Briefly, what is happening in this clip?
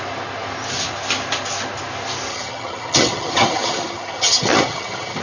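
A run of knocks and clunks.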